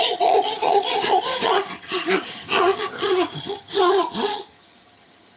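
A toddler's high-pitched babbling and laughter in short bursts, breaking off into silence a little over halfway through.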